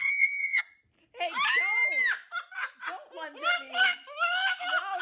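Moluccan cockatoo screaming: a long, flat, shrill scream just after the start and a louder arched one about one and a half seconds in, followed by a quick run of shorter, speech-like calls.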